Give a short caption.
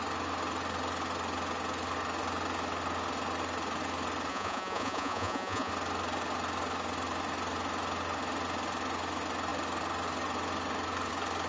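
Super 8 film projector running: the steady mechanical whirr and clatter of its film transport and motor, with a low hum, unchanging throughout.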